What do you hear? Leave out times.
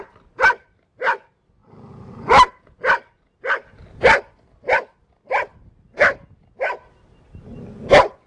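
Golden retriever barking over and over while confronting a snake.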